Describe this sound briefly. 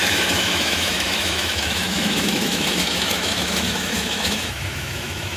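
HO-scale model trains running on the layout: a steady electric-motor hum with wheels rattling over the track.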